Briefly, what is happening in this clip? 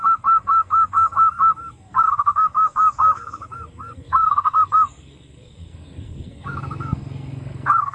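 Female zebra dove (perkutut) lure call.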